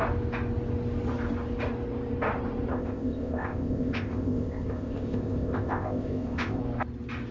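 Fluffy extendable duster scraping and brushing along wall baseboards in quick strokes, one every half second or so. A steady low hum runs underneath and drops away about six and a half seconds in.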